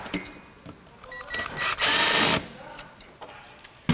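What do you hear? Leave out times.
Cordless Ridgid drill/driver backing out screws.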